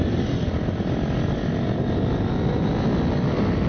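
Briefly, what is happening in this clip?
Dirt bike engine revving up and down as the bike rides towards and past.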